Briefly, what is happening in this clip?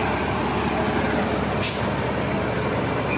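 Concrete mixer truck running steadily while it discharges wet concrete down its chute.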